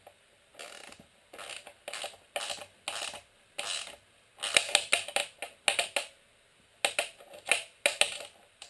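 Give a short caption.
Ratchet wrench clicking in short bursts, again and again, as it runs a Nylock nut down onto a stainless steel carriage bolt.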